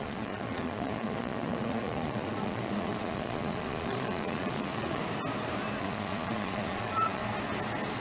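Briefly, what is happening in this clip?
Diesel engine of an MCI highway coach running as the coach pulls in slowly.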